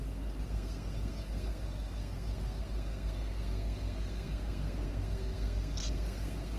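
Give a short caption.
Steady low rumble of an approaching freight train's diesel locomotives, led by Kansas City Southern EMD SD70ACE units, heard from a distance.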